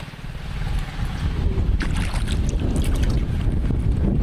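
Wind buffeting the microphone: a loud, low rumble, with sharp crackles added from about two seconds in.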